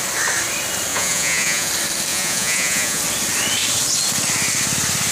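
Crows cawing in short calls about once a second over a steady hiss, with a low buzz coming in for about a second past the middle.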